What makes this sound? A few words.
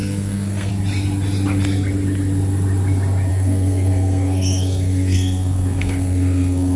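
birds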